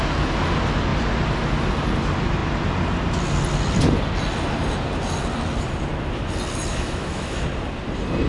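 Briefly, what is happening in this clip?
City street traffic: cars driving through a downtown intersection, a steady low rumble of engines and tyres.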